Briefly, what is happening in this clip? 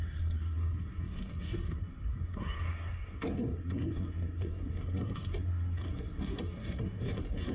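Quick repeated ratchet clicks from a service wrench working the service valves of an air-conditioning condenser during a pump-down, with a couple of louder metal knocks, over a steady low hum.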